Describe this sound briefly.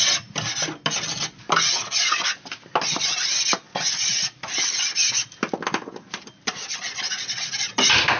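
Metal putty knife drawn across the paper face of drywall in repeated scraping strokes, with a few sharp clicks, checking that the screw heads sit below the surface.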